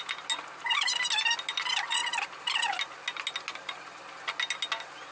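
Wooden spoon stirring and scraping chopped onions frying in a non-stick pot, a string of short scrapes and light taps with a longer run of scraping about a half to two and a half seconds in.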